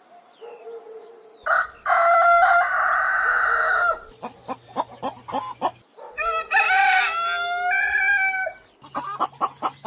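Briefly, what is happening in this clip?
A flock of chickens.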